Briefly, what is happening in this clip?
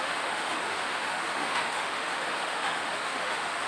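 Steady rain falling, an even hiss, with scattered sharper drop strikes standing out now and then.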